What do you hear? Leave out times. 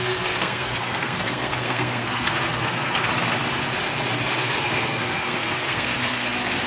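Model steam locomotive running around a model railroad layout under DCC control: a steady running noise of the model train on the track.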